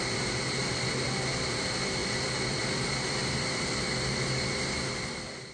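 Steady, loud drone of chiller plant-room machinery, with a constant high whine over a low hum. It fades out near the end.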